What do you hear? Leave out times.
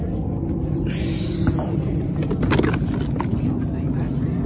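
Steady low rumble and a few short knocks from a phone microphone being carried and swung while walking, with indistinct voices in the background.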